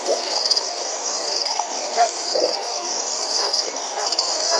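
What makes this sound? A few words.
frogs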